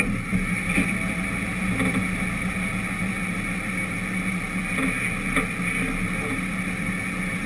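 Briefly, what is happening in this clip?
Motor vehicle engine running with road and wind noise as it drives along a street, fading steadily as the vehicle slows almost to a stop.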